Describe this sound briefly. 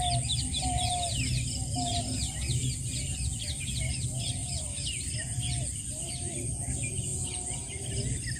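Morning bird chorus of many fast high chirps over a steady high-pitched drone.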